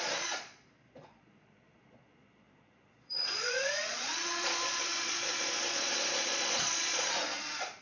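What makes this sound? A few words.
drill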